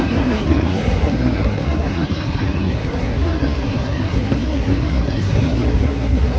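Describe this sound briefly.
BNSF double-stack intermodal freight train passing at close range, its container cars running steadily over the rails with a continuous loud rumble of wheels on track.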